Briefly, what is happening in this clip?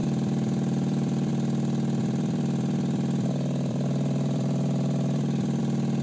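Sustained low drone tone with a stack of overtones, driving cymatic ripple patterns.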